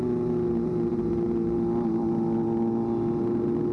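Kawasaki ZX25R's 249 cc inline-four engine running under way at steady high revs, with a slight dip about two seconds in.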